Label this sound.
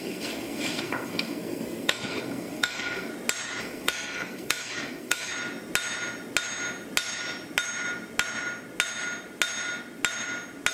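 hammer on anvil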